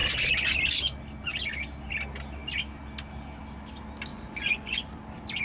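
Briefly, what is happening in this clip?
A flock of budgerigars chattering, with many quick high chirps and squawks overlapping.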